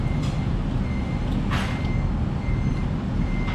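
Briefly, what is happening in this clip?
Steady low traffic rumble with a short high beep repeating at an even pace, typical of a vehicle's reversing alarm.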